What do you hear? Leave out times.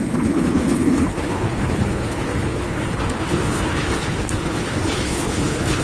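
Outdoor ambience of wind and distant town traffic as a steady wash of noise.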